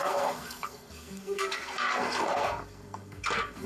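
Food frying in a pot while a spoon stirs and scrapes it in a few strokes, with sizzling.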